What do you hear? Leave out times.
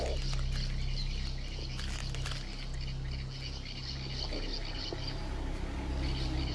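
Wetland wildlife ambience: a steady high-pitched chirring chorus of frogs and insects over a low steady hum.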